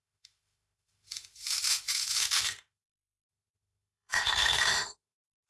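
Two halves of a plastic toy grape pulled apart at their velcro join: a crackly rip about a second and a half long. Then the pieces are dropped into a bowl: a sudden clink with a brief ring.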